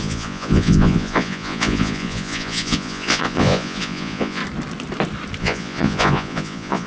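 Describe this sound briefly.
Campfire crackling with irregular sharp pops.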